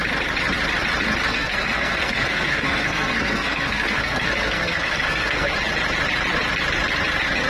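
Sawmill machinery running steadily: a continuous mechanical drone with a strong hissing band high up that does not change.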